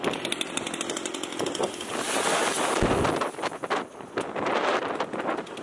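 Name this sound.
chainsaw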